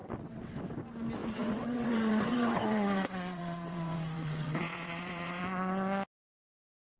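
Ford Escort Mk2 rally car at speed, its engine note growing louder as it approaches and dropping in pitch as it passes close about three seconds in, then holding a steady high note. The sound cuts out for about a second near the end.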